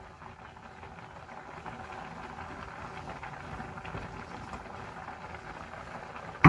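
Pot of lentils at a rolling boil on a gas hob, a steady bubbling hiss, while a wooden spoon skims off the foam. A short, loud clatter near the end.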